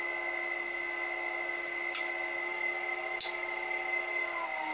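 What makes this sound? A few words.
power hone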